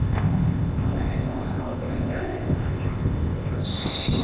columbiadamm: fußballplatz - the city, the country & me: football ground
Berlin, Germany, 13 December 2009